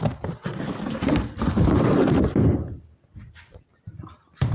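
Stainless steel stove pipe sections being handled: scraping and rustling for about two and a half seconds, then a few light knocks.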